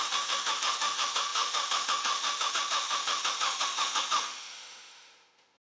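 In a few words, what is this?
car engine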